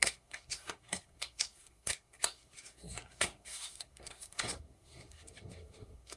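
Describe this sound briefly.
A deck of tarot cards being shuffled by hand.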